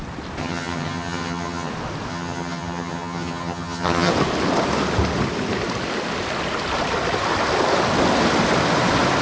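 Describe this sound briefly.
Sea surf and running water washing against rocks, a steady rushing noise with wind on the microphone.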